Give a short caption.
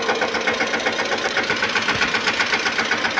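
Mahindra Yuvraj 215 mini tractor's single-cylinder diesel engine running steadily at idle with a fast, even knock of firing strokes.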